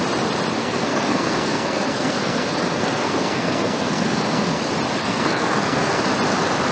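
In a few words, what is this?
river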